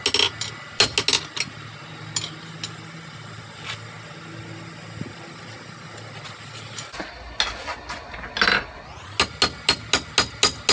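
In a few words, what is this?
hammer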